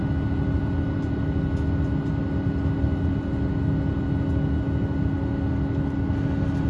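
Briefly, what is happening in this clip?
Combine harvester with its corn head running in a corn field: a steady engine and machinery hum with a constant droning tone and a fainter high whine, unchanging in level.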